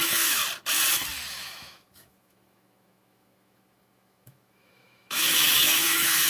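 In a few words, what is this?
power drill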